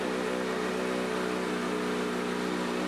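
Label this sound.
motorcycle engine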